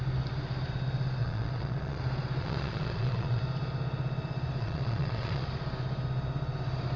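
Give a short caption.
A sailing yacht's inboard engine running steadily as the boat motors along, a low steady hum with some water and wind noise.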